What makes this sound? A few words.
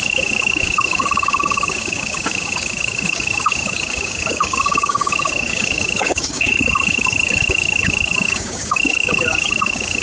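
insects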